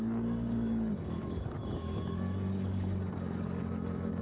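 CF Moto UForce 1000's 1000 cc V-twin engine, heard from the seat with the engine right behind, pulling under way. It revs up, holds and eases off over the first second or so, then runs at a steadier, slightly lower note.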